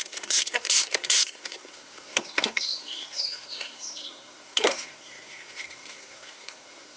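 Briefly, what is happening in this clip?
Socket wrench on a 10 mm nut at the alternator's cable terminal, clicking in short bursts.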